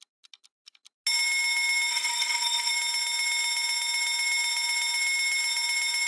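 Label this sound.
timer alarm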